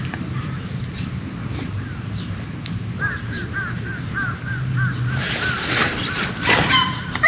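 Birds calling: a quick run of small chirps, about three a second, then a louder short call sweeping down in pitch near the end.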